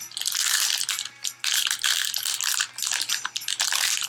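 Plastic wrapper of a trading card pack crinkling as hands work it open. The rustling comes in two main spells, about half a second in and about two seconds in, with smaller crinkles after.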